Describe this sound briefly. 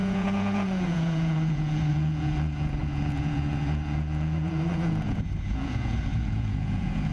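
Racing kart engine heard from onboard.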